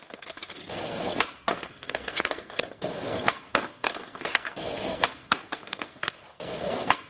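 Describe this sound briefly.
Skateboard wheels rolling on concrete, broken by many sharp clacks of the board popping, hitting the small wooden rail and slapping down again over repeated lipslide attempts.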